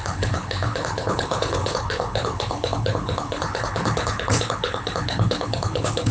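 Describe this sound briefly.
ASMR scratching on a kitchen sponge, close to the microphone: first a fast, even run of light scratchy ticks.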